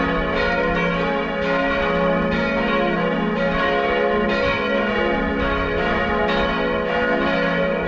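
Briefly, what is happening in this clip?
Several church bells ringing together, many strokes overlapping in a continuous peal.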